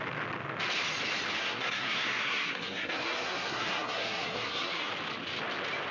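Loud, continuous roar of a tornado's wind and churning debris, with no let-up. Its texture shifts about a half, two and a half and five seconds in.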